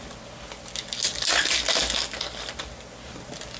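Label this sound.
card wrapper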